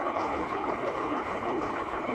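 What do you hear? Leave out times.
Qodosen DX-286 portable radio's speaker playing a weak medium-wave AM station on 1520 kHz.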